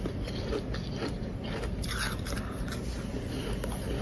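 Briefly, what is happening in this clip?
Blender-crushed powdery ice being bitten and chewed close to the microphone.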